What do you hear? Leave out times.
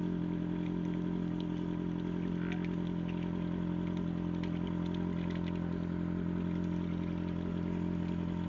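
Sewer suction machine running steadily, its engine and vacuum pump giving a constant drone with several fixed low tones while the hose draws sludge from a sewer pit.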